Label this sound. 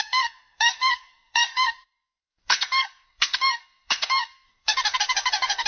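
squeak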